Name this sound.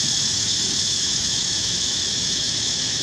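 insects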